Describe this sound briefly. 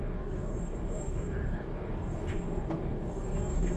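Tram running along the track, heard from the driver's cab: a steady low rumble of wheels on rails that grows slowly louder, with a faint high whistle that comes and goes and a few light clicks.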